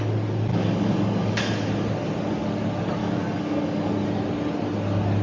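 Steady low hum of the Ngong Ping 360 cable car terminal's rope-drive machinery as the cabin passes through the station, with a short hiss about one and a half seconds in.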